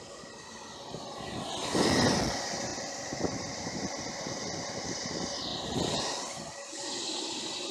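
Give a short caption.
A 4-inch 12-volt Attwood Turbo blower fan running steadily, a whirring rush of air with a faint steady hum.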